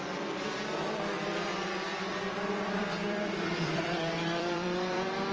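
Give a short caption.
Engines of a pack of small classic racing motorcycles (cuppers) accelerating and riding past. Several high-revving engines overlap, their pitches rising and falling as the bikes go by.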